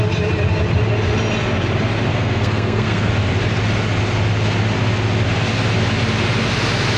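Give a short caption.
Truck engine running steadily with road and tyre noise heard from inside the cab.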